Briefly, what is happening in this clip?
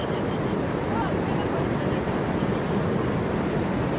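Ocean surf breaking on a sandy beach: a steady, even wash of wave noise, with faint voices in the distance.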